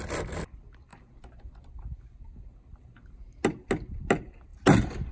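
Hacksaw cutting through a metal chain or lock with quick back-and-forth strokes, stopping about half a second in; then about five sharp metallic knocks in quick succession near the end.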